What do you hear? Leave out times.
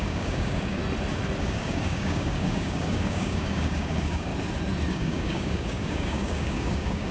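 Loaded freight train of covered hopper cars rolling past close by: a steady rumble with the clatter of steel wheels over the rails.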